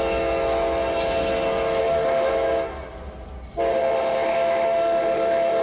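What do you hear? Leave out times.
Steady rumble of a freight train's loaded gravel hopper cars rolling past.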